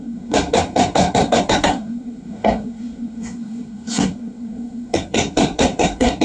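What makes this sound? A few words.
measuring cup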